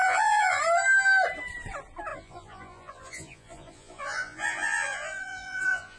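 Rooster crowing twice: a loud crow lasting about a second and a half at the start, then a quieter one about four seconds in.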